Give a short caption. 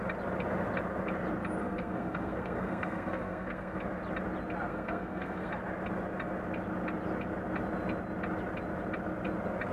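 Volvo FM truck's diesel engine running at low speed, heard from inside the cab as a steady hum.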